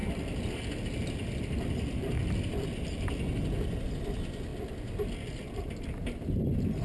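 Bicycle coasting, its rear freewheel ratchet ticking over the rumble of tyres on asphalt, with a louder low rumble about six and a half seconds in.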